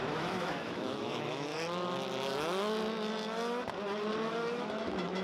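Hyundai i20 WRC rally car's turbocharged four-cylinder engine pulling hard, its pitch climbing for a second and a half and then holding high. One sharp crack comes about three and a half seconds in.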